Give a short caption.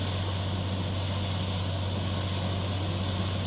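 Truck-mounted borewell drilling rig running steadily: a low engine and air-compressor drone under a constant hiss of compressed air blasting water and rock cuttings up out of the bore, the sign that the well has struck water.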